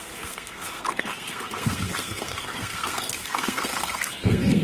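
Water trickling from a garden hose into a planting hole in sandy soil, faint, with scattered animal calls. About four and a half seconds in, a louder, lower sound starts.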